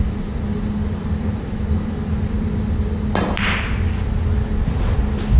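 Snooker cue tip striking the cue ball about three seconds in, then a quarter of a second later a louder, sharp click as the cue ball hits an object ball, with a short ring after it. A steady low hum runs underneath.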